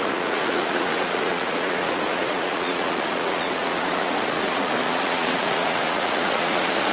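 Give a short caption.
Waterfall rushing: a loud, steady, unbroken noise of falling water.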